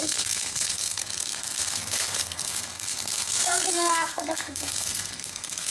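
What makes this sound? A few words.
plastic bag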